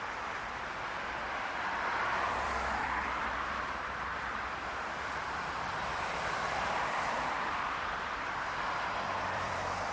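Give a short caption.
Fast traffic on a dual carriageway: lorries and cars passing one after another, tyre and engine noise swelling and fading as each goes by, over a low diesel engine hum.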